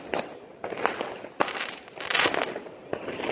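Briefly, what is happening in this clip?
New Year's Eve fireworks.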